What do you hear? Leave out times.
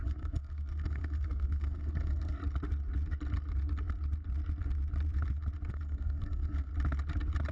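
Mountain bike riding fast down a dirt trail: a steady, loud low rumble of wind on the action camera's microphone, with tyre noise on the gravel and rattle from the bike.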